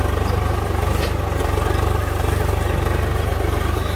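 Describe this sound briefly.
Swaraj 855 FE tractor's three-cylinder diesel engine running steadily under load, pulling a disc plough through the soil.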